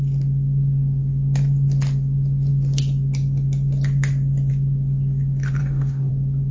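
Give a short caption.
Raw eggs cracked against a plastic cup and broken open by hand: a series of short sharp taps and shell cracks.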